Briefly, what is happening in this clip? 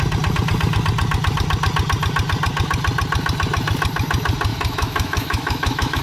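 Quick G3000 Zeva two-wheel hand tractor's single-cylinder diesel engine running hard under heavy tilling load in deep mud, with a fast, even chugging beat.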